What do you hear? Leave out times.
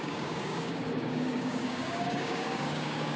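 Seagrave fire engine's diesel engine running as the pumper moves at low speed, over a steady wash of city street noise.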